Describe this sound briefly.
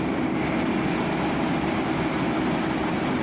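Fire truck's diesel engine running hard and steady under a constant rushing noise.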